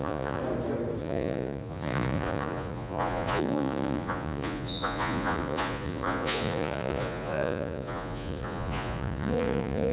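Table tennis rally: the ball clicks sharply and repeatedly as it is struck by the rackets and bounces on the table. There is a louder knock about two seconds in and another a little after three and a half seconds.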